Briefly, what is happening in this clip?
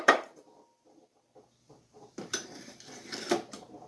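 Peugeot Frères hand-cranked coffee grinder grinding beans.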